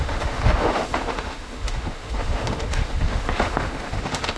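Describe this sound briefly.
Full-suspension mountain bike ridden fast down a rough, rocky dirt trail: tyres crunching over rocks and roots, with constant rattles and knocks from the bike and a heavy rumble on the body-mounted action camera's microphone.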